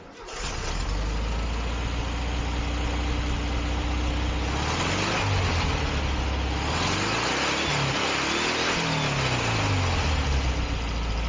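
Air-cooled flat-four boxer engine of a 1974 VW T2 pickup starting about half a second in and running steadily. From about four and a half seconds in, the revs rise and fall several times as the pickup drives off, then settle back to a steady run.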